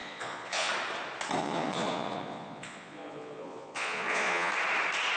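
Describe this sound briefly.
Table tennis ball struck back and forth between rackets and table: a rapid, uneven series of sharp clicks and short pings, ringing in a large hall.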